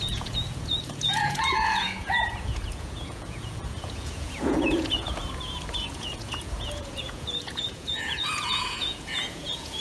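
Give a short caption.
Ducklings peeping faintly in runs of quick, high, evenly spaced peeps, with a few louder calls among them.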